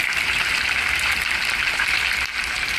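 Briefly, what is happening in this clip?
Chicken quarter legs frying in hot oil in a pan: a steady sizzling hiss with constant small crackles and pops.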